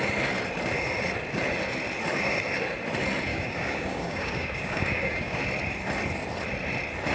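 Inline skate wheels rolling on an asphalt path: a steady rumble with a hiss that swells and fades about once a second.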